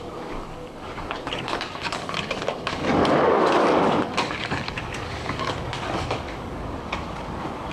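Vertical blind slats clacking as they are pushed aside, then a sliding glass patio door rumbling open on its track for about a second, followed by a steady outdoor hum.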